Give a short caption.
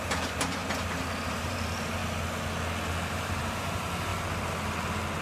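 Tractor diesel engines running at a steady speed, a low constant drone.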